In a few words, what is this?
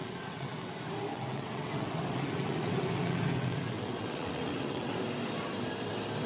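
vehicle engine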